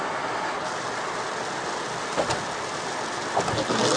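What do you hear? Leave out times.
Steady road and engine noise of a car at highway speed, heard inside the cabin.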